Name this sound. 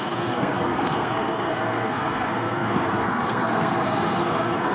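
insects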